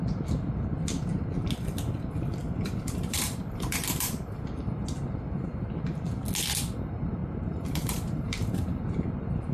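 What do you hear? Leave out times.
Jindo-mix dog gnawing a meaty rib bone, with a few sharp crunches as its teeth crack bone and gristle.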